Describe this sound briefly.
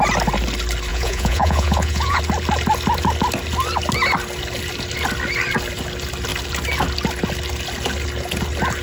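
Ducks dabbling and moving in shallow water at the icy edge of a pond, with water trickling.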